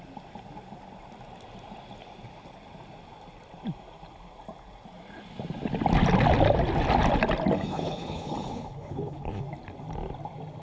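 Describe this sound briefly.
Scuba regulator exhaust bubbles heard underwater.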